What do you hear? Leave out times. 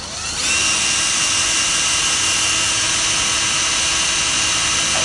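Power drill with a hole saw boring a drain hole through the plastic floor of a grow bed.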